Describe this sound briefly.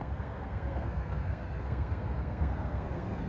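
Steady low rumble of a vehicle in motion.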